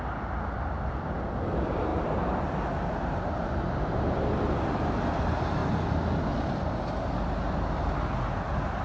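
Steady motorway traffic noise: lorries, vans and cars passing below, a continuous rush of tyres and engines.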